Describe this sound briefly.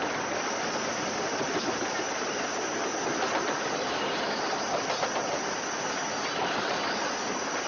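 Steam locomotive running, heard close up beside its driving wheels and rods: a steady dense clatter of wheels and running gear on the rails.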